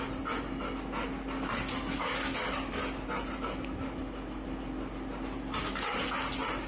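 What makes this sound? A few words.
dog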